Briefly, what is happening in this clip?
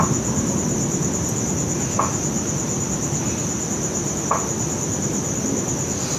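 Night insects trill steadily at a high pitch.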